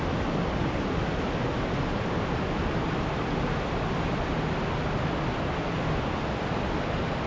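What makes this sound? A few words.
waterfall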